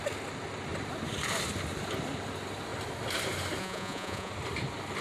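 Caterpillar excavator's diesel engine running steadily while it works a demolition debris pile, with a louder rush of noise about every two seconds.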